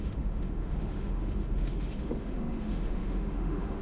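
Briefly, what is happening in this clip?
Cabin noise of a Maruti Swift Dzire driving on the road, a steady low rumble of engine and tyres.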